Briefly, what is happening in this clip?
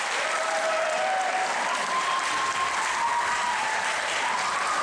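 Audience applauding steadily in an auditorium, with scattered shouts and whoops from the crowd over the clapping.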